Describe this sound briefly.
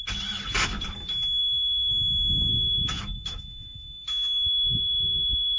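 Engine control panel alarm buzzer on a Yanmar marine diesel sounding a steady high-pitched tone while the engine fails to start, with irregular low rumbling and a few sharp knocks underneath.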